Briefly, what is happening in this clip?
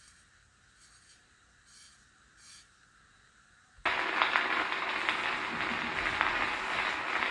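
Edison Blue Amberol cylinder record starting to play on a horn phonograph.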